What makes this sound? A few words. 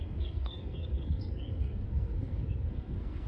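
bird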